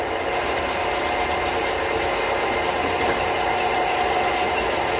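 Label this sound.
drill press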